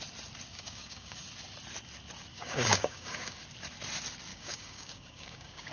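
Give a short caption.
Thin plastic bag crinkling and rustling as it is handled and unwrapped by hand.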